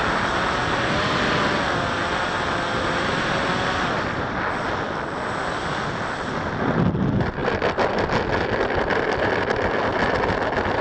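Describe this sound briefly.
Wind noise and motor whine picked up by the onboard camera of an FPV model airplane on landing approach, the whine's pitch wavering.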